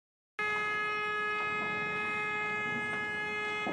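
A loud, steady drone made of several unchanging tones over a rumbling noise bed, cutting in abruptly about half a second in; its lowest tone stops just before the end while the higher tones carry on.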